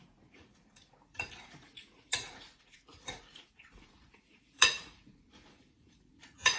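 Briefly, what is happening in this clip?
Metal spoon clinking and scraping against a large glass bowl of cereal in milk, in irregular sharp clinks with a few much louder ones, mixed with the crunching and chewing of Cap'n Crunch Berries between scoops.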